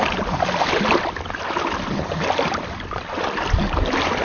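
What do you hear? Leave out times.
Steady rush of river water with wind buffeting the microphone in several strong low gusts.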